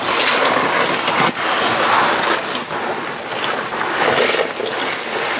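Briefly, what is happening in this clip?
A caver's suit and gear scraping and rustling against packed snow and ice as he wriggles through a tight squeeze, in irregular surges with small crunches.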